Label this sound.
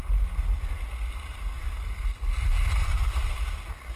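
wind noise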